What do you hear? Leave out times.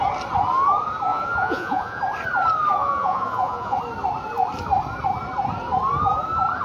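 Emergency vehicle sirens sounding together.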